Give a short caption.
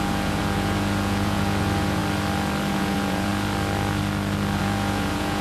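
A steady electrical hum over hiss, with several constant tones held throughout and a slow waver in the lowest part.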